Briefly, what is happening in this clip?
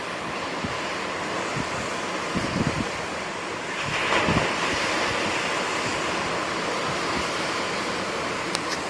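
Ocean surf breaking over rock ledges.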